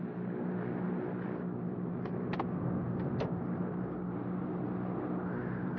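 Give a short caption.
Bellanca light plane's piston engine and propeller droning steadily at a constant pitch in cruise.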